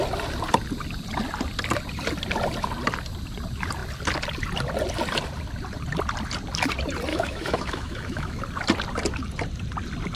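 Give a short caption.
Moken 12.5 kayak moving through calm water: irregular small splashes and drips of water around the hull.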